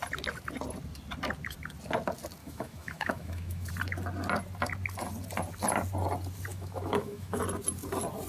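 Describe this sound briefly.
Rainbow lorikeet pushing a shot glass around on wooden deck boards with its beak: many irregular light taps and clinks of the glass against the wood.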